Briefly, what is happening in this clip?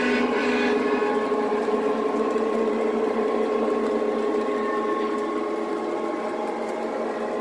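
Lionel O-gauge model train rolling past on three-rail track: a steady whirring hum of metal wheels on the rails, with a few steady tones running through it.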